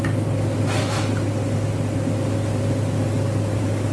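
Jangiri batter frying in a pan of hot oil, sizzling steadily, with a couple of brief crackles about a second in. Under it runs a steady low hum.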